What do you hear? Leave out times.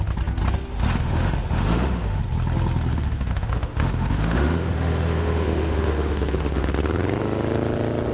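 Air-cooled Volkswagen flat-four engine running just after starting.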